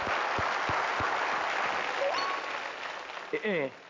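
Applause breaking out at once and dying away over about three seconds, marking a correct answer in a guessing game. A short spoken word comes near the end.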